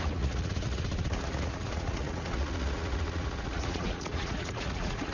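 A dense, sustained volley of rapid gunfire from several guns firing at once, with no break.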